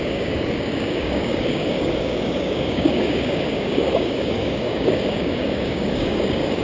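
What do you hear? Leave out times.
Steady rush of water pouring over a wide dam spillway across the river.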